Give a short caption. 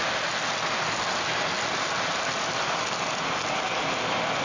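Three-rail O-gauge model train (a Weaver GE U25B diesel pulling tank cars) running on the layout track: a steady rumble of wheels on rail, mixed with shopping-mall background noise.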